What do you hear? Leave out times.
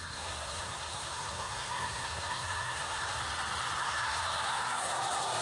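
HO scale model diesel locomotive's LokSound sound decoder playing a diesel engine running, through its small onboard speaker, mixed with the rolling noise of the model train on the track.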